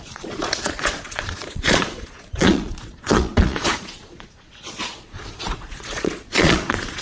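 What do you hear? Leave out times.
Hands squeezing, stretching and kneading a large mass of soft clay-and-glitter slime: irregular wet squishes and crackles, with sharp pops as air pockets in the slime burst.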